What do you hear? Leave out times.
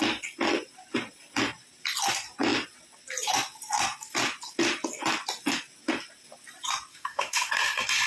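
Hard ice being chewed.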